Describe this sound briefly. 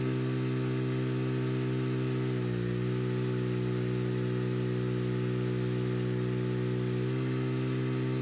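Arc welding steel: a steady low hum from the welding power setup, its pitch shifting slightly a few times, under a constant crackling hiss from the arc.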